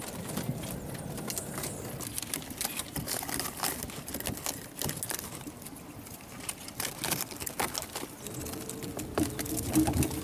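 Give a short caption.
Scattered light clicks and knocks of bamboo being handled as louvered bamboo window shutters are opened.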